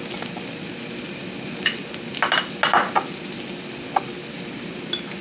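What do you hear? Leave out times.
A utensil clinks and taps against a small dish about half a dozen times while a dipping sauce of soy sauce and sesame oil is stirred. The strikes are sharp and some ring briefly, over a faint steady sizzle from the hot grill pan.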